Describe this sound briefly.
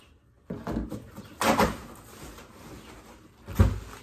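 A cardboard shipping box being cut open and handled: irregular scraping and ripping of the tape, cardboard flaps flexing and knocking, and the plastic-bagged contents rustling.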